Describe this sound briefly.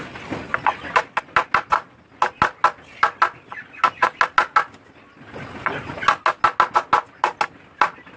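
Chickens clucking.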